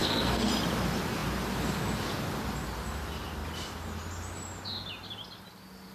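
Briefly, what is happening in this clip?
Electric tram running away along the track, its low rumble fading steadily.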